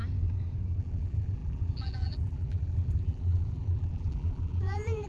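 Inside a moving car: a steady low engine and road rumble fills the cabin, with short bits of voices over it.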